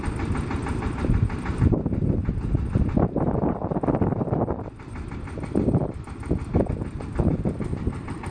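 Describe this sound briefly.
Diesel engine of a boom lift running steadily with a fast, even chatter.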